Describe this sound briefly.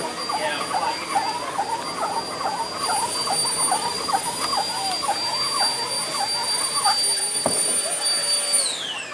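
A small motor whining steadily at a high pitch.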